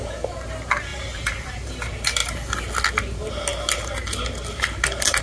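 Light, scattered clicks and taps of small plastic toy train pieces being handled, with a cluster of sharper clicks near the end.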